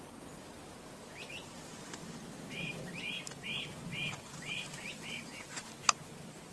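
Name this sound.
bird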